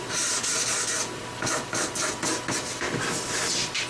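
Pen scratching over paper: one longer stroke, then a run of short quick strokes.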